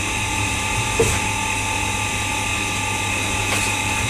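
Steady mechanical hum with several constant high whining tones, as from a small motor running in the background, with a faint tap about a second in.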